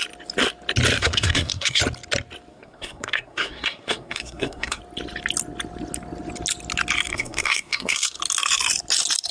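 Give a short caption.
Close-miked eating: crunchy bites and chewing of crinkle-cut potato chips and a turkey sandwich layered with chips, a dense run of irregular crackling crunches with a couple of short pauses. A faint steady tone sits underneath.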